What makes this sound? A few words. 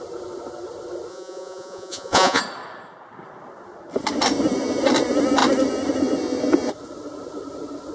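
rifle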